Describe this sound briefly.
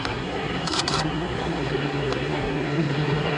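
DR class 119 diesel-hydraulic locomotive running toward the microphone, the drone of its twin diesel engines and wheels growing steadily louder.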